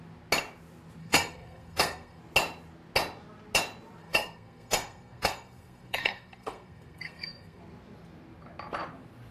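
Blacksmith's hand hammer heading a nail in a nail header on an anvil: about nine steady, sharp metal-on-metal blows, a little over half a second apart, then a few lighter clinks.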